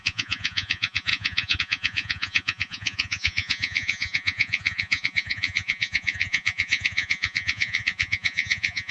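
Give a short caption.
Small single-cylinder diesel tubewell engine running steadily.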